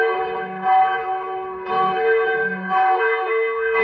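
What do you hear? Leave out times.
A single swinging church bell from a seven-bell tower peal starts ringing.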